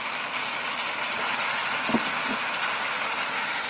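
Chicken pieces and chopped onion frying in oil in a pot, a steady sizzle.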